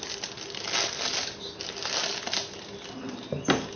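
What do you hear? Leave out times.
Thin clear plastic packaging crinkling and rustling in irregular bursts while small plastic clay plunger cutters are unwrapped.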